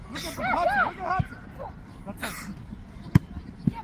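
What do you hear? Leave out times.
Voices shouting and calling out across a soccer field, with several sharp thuds of a soccer ball being kicked on turf.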